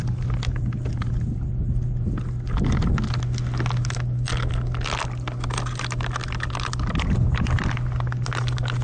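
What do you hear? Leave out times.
Small clicks, knocks and rustles of hands handling fishing tackle and a plastic soft-bait bag aboard a kayak.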